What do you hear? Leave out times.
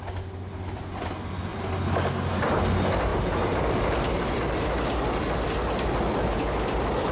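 KiHa 189 series six-car diesel limited express approaching and passing at speed.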